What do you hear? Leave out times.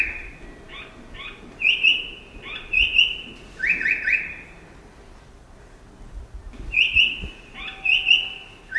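Recorded birdsong chirps of the kind Japanese train stations play to mark stairs for vision-impaired passengers.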